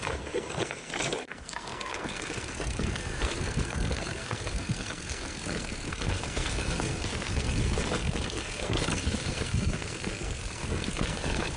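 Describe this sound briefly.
Mountain bike riding down a rough singletrack trail: an uneven noisy rush of tyres over dirt and stones, with the bike rattling over the bumps.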